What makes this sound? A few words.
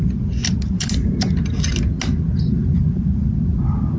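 air rifle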